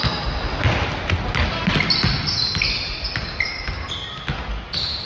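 Basketball bouncing on a gym court during play: a string of sharp, irregular knocks, the loudest between one and two and a half seconds in, over voices.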